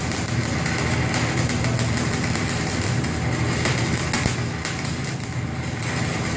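Manual metal arc (stick) welding: the electrode's arc crackling and sizzling steadily, with a low steady hum underneath.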